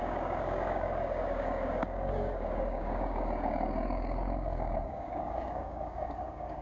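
Engine of a lifted Jeep Cherokee off-roader on large mud tyres running steadily under load as it crawls past through snow, with a deep rumble. The rumble drops away about five seconds in as the truck pulls off, and there is a single sharp click near two seconds in.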